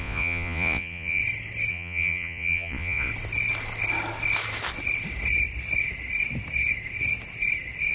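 Crickets chirping in a steady rhythm, about four pulses a second, with one brief click about four and a half seconds in.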